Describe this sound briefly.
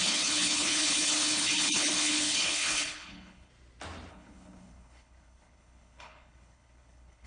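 Cordless drill drilling a pilot hole for a pan head mounting screw: a short blip.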